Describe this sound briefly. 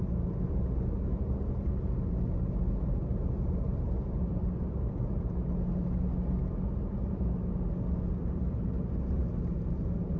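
Car driving at a steady speed on the highway.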